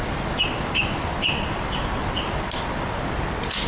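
A small bird chirping: five short, quick notes in the first half, over a steady low background rumble. Then two sharp clicks, one about three seconds in and a louder one near the end.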